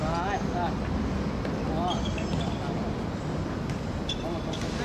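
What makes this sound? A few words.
football players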